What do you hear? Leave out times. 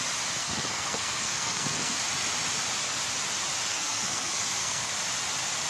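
Steady rushing of water spilling over a large stone fountain's rim.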